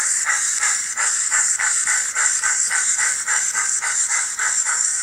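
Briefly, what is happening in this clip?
HO scale model steam locomotive's sound decoder playing a steam hiss and chuffing as the engine pulls away.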